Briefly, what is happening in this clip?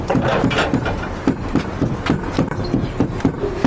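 Cleaver chopping vegetables on a wooden board.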